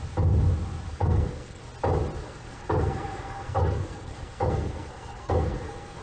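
Hatchet head striking a new timber floor joist, knocking it into place: steady blows, a little under one a second, about nine in all.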